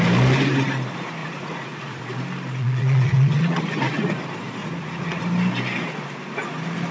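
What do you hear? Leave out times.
Off-road vehicle engine running under load as it drives a rough, muddy track, heard from inside the cabin. Its note rises and falls with the throttle.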